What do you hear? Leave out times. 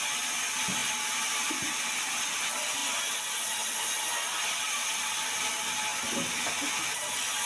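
Sawmill band saw running and cutting lengthwise through a sengon log: a continuous high hiss of the blade in the wood.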